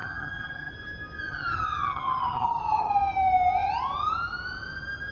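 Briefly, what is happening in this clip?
Siren wailing.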